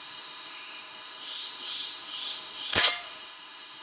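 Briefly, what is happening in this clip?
A bird calls with a short run of repeated notes.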